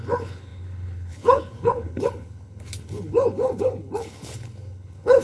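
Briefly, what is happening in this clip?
A dog barking repeatedly, short barks in loose runs of two to four with brief gaps between.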